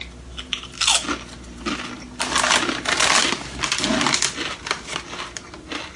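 Crunchy sriracha-ketchup chips being bitten and chewed, with crisp crackling strokes that are loudest about two and a half seconds in. The foil-lined chip bag crinkles as a hand reaches into it.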